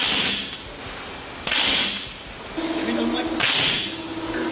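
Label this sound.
air pistol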